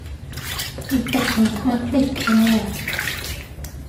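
Water splashing and sloshing in a plastic basin as hands wash a baby monkey, with a woman's voice through the middle, loudest near the middle.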